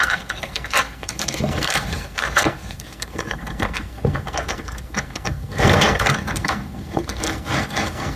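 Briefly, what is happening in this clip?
Hands handling a plastic OO-gauge model railway coach and a length of model track on a cutting mat: irregular clicks, taps and rustles coming in clusters with short gaps between.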